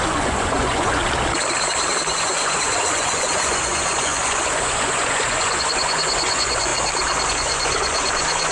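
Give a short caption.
Shallow mountain river running steadily over stones, a continuous rushing of water.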